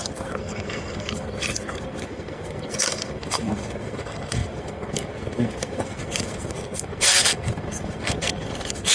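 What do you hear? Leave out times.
Light, scattered clicks and scrapes of small hand tools working on a 110cc engine's stator wiring and side cover.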